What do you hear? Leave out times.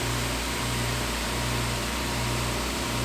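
A power tool runs steadily with a motor hum.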